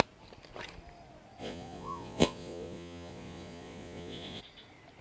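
Two sharp clicks about two seconds apart, over faint, short rising-and-falling animal calls.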